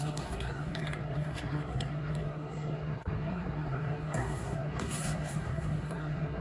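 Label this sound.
pouring milk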